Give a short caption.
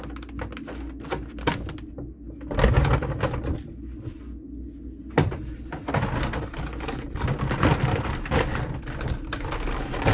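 Groceries being handled and set down on an electric stovetop: packaging rustling and crinkling, with knocks as boxes, cans and cartons are put down on the stove.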